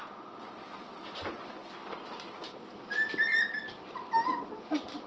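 West Highland White Terrier puppy whimpering: a high whine about three seconds in and a shorter one about a second later, with scattered light clicks.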